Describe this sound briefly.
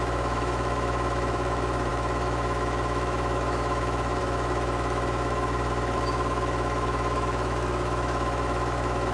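Super 8 film projector running with a steady whirring hum.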